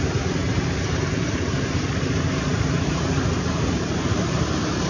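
Steady rumbling outdoor background noise with no distinct calls or knocks.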